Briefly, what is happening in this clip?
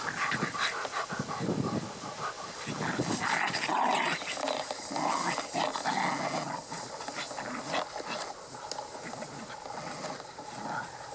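Two dogs, a Schnauzer and a shepherd-type dog, growling in rough play while they wrestle.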